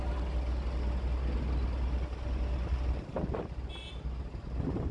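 Diesel engine of an Escorts Hydra mobile crane running with a low rumble that drops away about three seconds in. A short high beep sounds about four seconds in.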